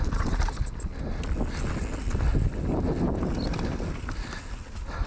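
Downhill mountain bike running over a rough dirt and rock trail, with tyre noise, the bike rattling over bumps and wind buffeting the microphone. The noise eases off near the end as the bike slows.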